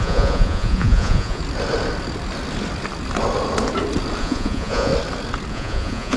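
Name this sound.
breathing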